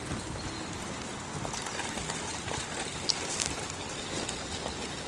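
Stroller wheels rolling and footsteps on wet asphalt: a steady rumble with scattered light clicks.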